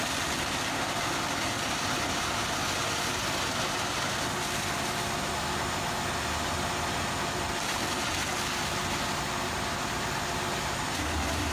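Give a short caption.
Fire engine's motor running steadily while it pumps water to a hose stream, under a constant rush of noise.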